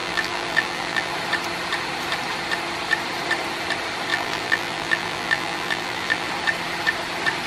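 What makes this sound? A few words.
clock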